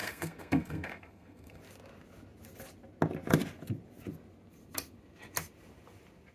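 Plastic clicks and knocks of a mains plug being handled and pushed into an AC outlet on a Bluetti EB200P portable power station, loudest in a cluster about three and a half seconds in. Single sharp clicks follow near the end as the power button is pressed.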